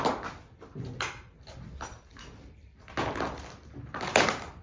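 Slow footsteps crunching and scraping over a debris-strewn floor, about one step a second, the loudest near the end.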